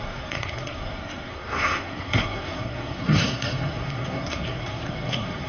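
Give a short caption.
Knife and fingers working a cooked lobster on a plate: small scattered clicks and scrapes of metal on plate and shell, with a few sharper knocks.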